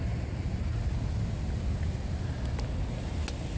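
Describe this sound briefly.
Low rumble of road traffic, with several sharp pops and cracks from the fire in the front of a burning Ram pickup truck.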